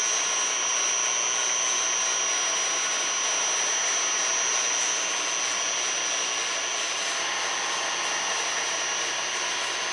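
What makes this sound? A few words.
milling machine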